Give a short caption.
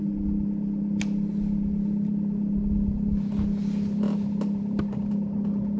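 A boat's motor humming steadily at one low pitch, with a few faint clicks and taps over it.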